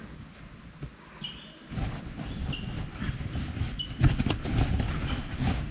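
Birds chirping in open bushland: scattered single chirps, with a quick run of about eight high chirps in the middle. A low rumbling noise comes up about a third of the way in and stays under the birdsong.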